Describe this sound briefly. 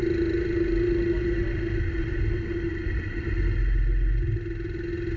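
Motorcycle engine running steadily at low road speed, with uneven low rumble from wind and the rough dirt road.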